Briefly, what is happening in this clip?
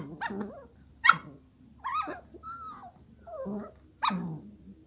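A Rottweiler puppy and an askal (street-dog) puppy play-fighting, giving short barks and yips with some growling.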